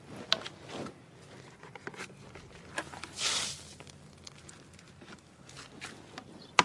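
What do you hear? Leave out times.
Water splashing and trickling as a plastic bucket is emptied and refilled from a garden hose, with scattered knocks and clicks of the bucket and hose being handled.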